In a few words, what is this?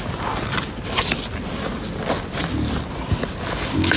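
cricket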